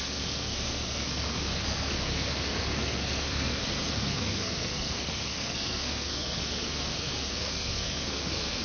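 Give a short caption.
Waterfall cascading down a rocky mountain gorge: a steady, even rush of falling water.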